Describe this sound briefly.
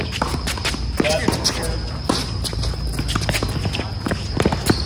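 Tennis balls being struck by rackets and bouncing on a hard court in doubles rallies.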